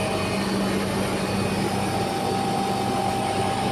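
21,000 BTU outdoor condensing units of a cold-room refrigeration system running: compressors and condenser fans making a steady low hum with a faint whine above it.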